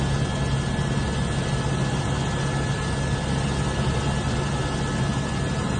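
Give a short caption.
Airbus AS350 Écureuil helicopter in steady forward flight, heard from inside the cockpit: a loud, even drone of its single turbine engine, main rotor and transmission, with a faint constant high whine over a deep low hum.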